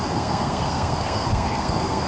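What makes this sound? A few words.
ambience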